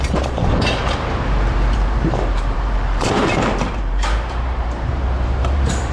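Scrap metal being handled at a scrap yard scale: a few knocks and a louder scraping clatter about three seconds in, over a steady low rumble.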